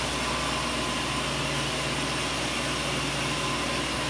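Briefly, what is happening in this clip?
Large band sawmill running steadily.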